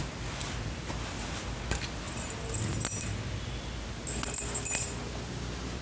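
Small metal objects jingling and clinking, in two short bursts: one about two and a half seconds in and a longer one about four seconds in, with a few faint clicks before them.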